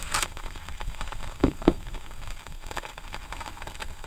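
A fine, irregular patter of ticks throughout, with a short rustle at the start and two dull knocks a little under two seconds in.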